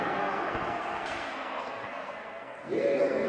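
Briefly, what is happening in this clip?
Indoor volleyball rally: sharp ball strikes echoing in a large hall.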